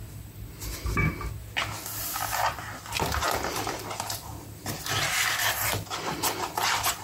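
Silicone spatula stirring and scraping cake batter around a plastic mixing bowl: a run of faint, uneven scraping strokes, with a single low knock about half a second in.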